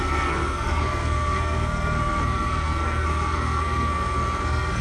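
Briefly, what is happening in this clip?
A Takeuchi TR260 tandem roller's Deutz diesel engine runs steadily while the roller drives on gravel, with a steady high whine above the engine note.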